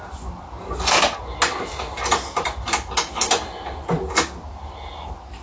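Light, irregular clicks and taps of hand work on a Honda Vision scooter's handlebar fittings, about a dozen in all, the sharpest about a second in.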